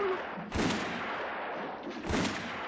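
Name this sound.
gun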